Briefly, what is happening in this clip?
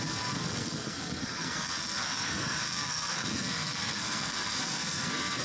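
McCormick MC135 tractor's diesel engine running steadily under load as it pulls a cultivator through a field.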